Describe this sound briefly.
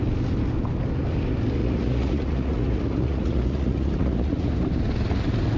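Off-road motorcycle engine running under way on a rough dirt track, heard from on board, steady with small rises and falls of the throttle.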